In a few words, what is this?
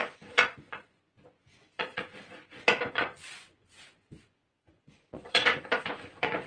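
rolling pin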